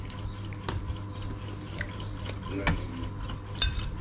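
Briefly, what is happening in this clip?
Metal spoons clinking and scraping against plates and bowls now and then during a meal.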